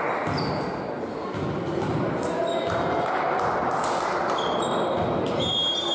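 Volleyball-court ambience in a large, echoing sports hall: players' voices and calls, a few ball bounces on the wooden floor, and short sneaker squeaks near the end.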